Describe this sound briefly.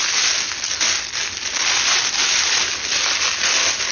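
Clear plastic packaging crinkling and rustling as it is handled and pulled open.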